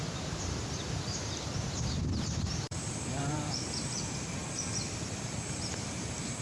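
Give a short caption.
Outdoor ambience.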